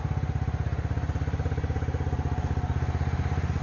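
Yamaha motorcycle's single-cylinder four-stroke engine idling steadily, its worn, loose piston skirt freshly pressed to stop piston slap; the owner judges the knocking reduced by about 70%.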